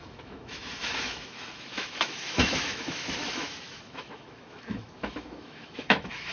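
Household items being shifted and rummaged through by hand: a few seconds of rustling and scraping with several knocks and clunks, the loudest about two and a half seconds in.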